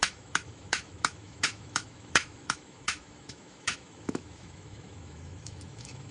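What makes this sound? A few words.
fan bearing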